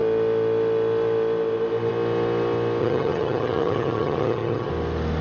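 Jon boat's motor running steadily under way, a constant droning pitch; a deeper hum joins near the end.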